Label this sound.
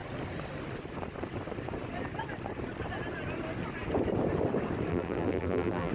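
wind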